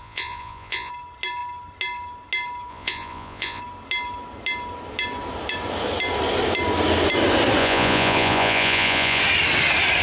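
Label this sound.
crossing bell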